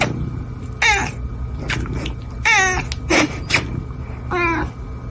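A ginger domestic cat meowing about five times in short, wavering cries that fall in pitch.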